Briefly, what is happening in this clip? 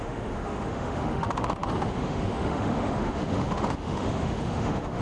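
Wind buffeting the microphone of a camera mounted on a hang glider in flight: a loud, continuous, uneven rush of air.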